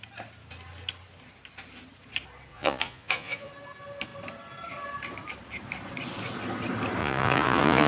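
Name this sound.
vehicle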